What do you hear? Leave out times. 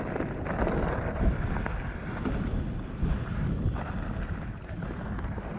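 Felt Decree 3 mountain bike ridden over a dry dirt and loose-rock trail: steady tyre noise on the dirt, with many sharp knocks and rattles as the bike goes over rocks and bumps.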